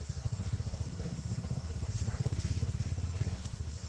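A motor vehicle engine running with a low, rapid, even pulse. It grows louder about half a second in and eases off near the end, as if passing close by.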